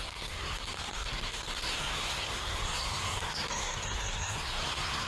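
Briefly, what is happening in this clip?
An outdoor cooking fire crackling and hissing, with sharp pops scattered throughout.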